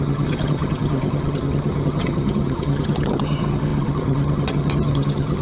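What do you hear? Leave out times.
Steady low hum of a boat motor.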